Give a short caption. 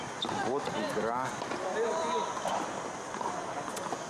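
Sharp pops of a tennis ball being struck by rackets and bouncing on a hard court, at irregular intervals throughout.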